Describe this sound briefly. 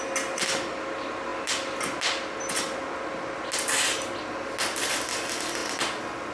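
Stick (MMA) arc welding on 2 mm hollow steel with a 2 mm electrode at the welder's lowest amperage. The arc is struck and held in short tacks, giving irregular sharp crackles and pops.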